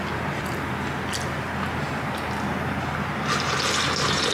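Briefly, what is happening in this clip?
Light handling sounds over a faint room hum: a few soft clicks.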